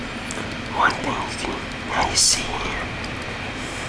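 A man's faint whispered mutter of a few syllables, with a sharp hissing 's' sound about two and a half seconds in. The rest is near silence.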